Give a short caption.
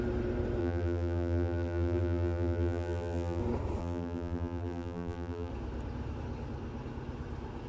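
Electrolux top-loading washing machine spinning a pair of sneakers: a steady low hum.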